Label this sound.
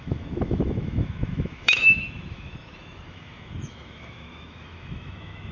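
baseball bat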